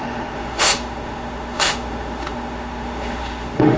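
Two short scraping rustles about a second apart, then a sharp metallic click near the end, from hands working the sheet-metal eject mechanism of an opened slim Compaq 5.25-inch floppy drive.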